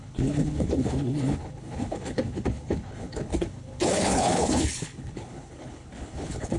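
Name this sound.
power saw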